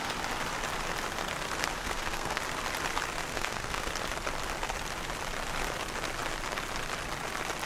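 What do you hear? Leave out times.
Heavy rain falling steadily: an even hiss with many small drop ticks.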